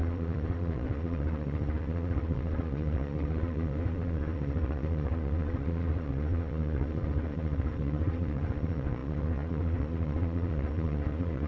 Sound effects > Other mechanisms, engines, machines
250817 090532 PH Ferryboat engine
Ferryboat engine at its cruise speed. Recorded between Calapan city and Batangas city (Philippines), in August 2025, with a Zoom H5studio (built-in XY microphones).
ambience, atmosphere, boat, container-ship, diesel, engine, ferry, ferryboat, field-recording, loud, machine, machinery, mechanism, motor, motorboat, noise, noisy, Philippines, seaman, seamen, ship, tanker